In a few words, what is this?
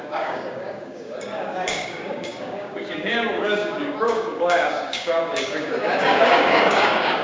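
crowd chatter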